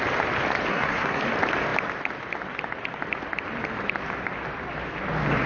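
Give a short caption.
An audience applauding steadily.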